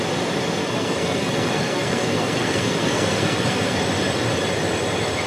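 A train running on the rails at a railway station, a steady noise with no clear clicks or beat.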